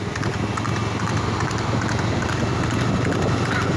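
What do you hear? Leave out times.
Ponies galloping on an asphalt road: a rapid, continuous clatter of hoofbeats from several animals, with voices over it.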